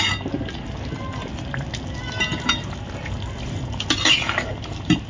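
Metal spatula stirring thick curry in a metal kadai: light scrapes and knocks of metal on metal, the loudest a little after three and a half seconds in.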